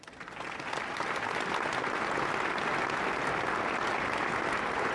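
Audience applause, swelling up over the first second and then holding steady.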